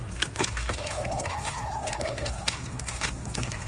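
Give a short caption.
Ducks dabbling and chickens pecking in a tub of water and floating water hyacinth: a busy run of small wet clicks and splashes.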